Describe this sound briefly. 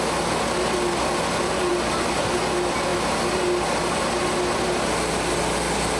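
Steady running noise of banknote production machinery: a continuous even whir with faint steady tones.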